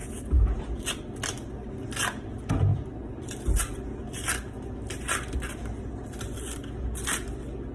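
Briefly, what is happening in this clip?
Green plantain being peeled: irregular crisp snaps and scrapes as the thick peel is cut and torn away from the fruit.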